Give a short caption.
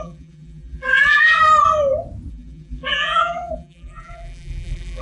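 Female Persian cat in heat for the first time, yowling to call a male.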